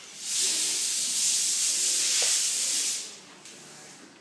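Electric screwdriver running for about two and a half seconds with a steady, hissy whir, backing a screw out of a robot vacuum's plastic base.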